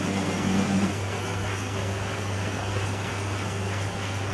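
Steady running noise of bookbinding workshop machinery: a constant low hum under an even whirring hiss. A second, higher steady tone drops out about a second in.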